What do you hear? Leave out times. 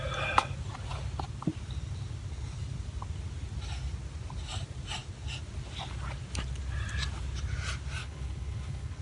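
Light wooden clicks and knocks as a yucca spindle and hearth board are handled and set in place for a friction fire, over a low steady rumble of wind.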